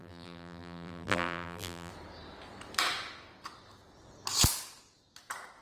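Sharp snaps and clicks from a small spring-return tape measure being handled and wound back. The loudest comes about three quarters of the way in, a short rush ending in a knock, fitting the plastic case being set down on the wooden tabletop.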